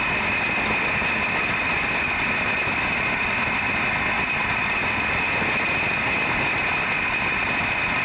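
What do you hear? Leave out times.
Jr. champ kart's engine running at racing speed, heard from on board the kart, loud and steady without breaks.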